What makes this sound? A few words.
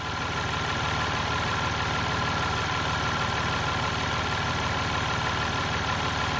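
diesel engine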